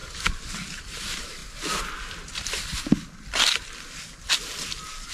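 Footsteps crunching and rustling through dry leaves and undergrowth, an uneven run of crackling steps.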